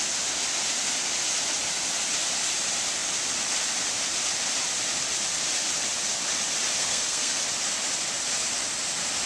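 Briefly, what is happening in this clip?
Waterfall pouring: a steady, loud rush of falling water with a strong hiss.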